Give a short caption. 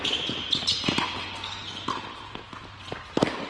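Tennis serve and rally on an indoor hard court.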